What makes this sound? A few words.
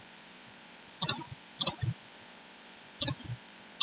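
computer mouse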